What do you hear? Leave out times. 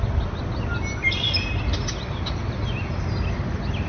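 Wind buffeting the microphone in a low, gusty rumble.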